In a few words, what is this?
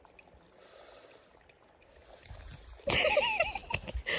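human breath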